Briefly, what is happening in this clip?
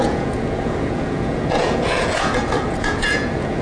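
Metal knife and slotted metal turner scraping and clinking against a Frieling Black Cube nonstick skillet as a ratatouille is cut and lifted out of it: several short scrapes and taps.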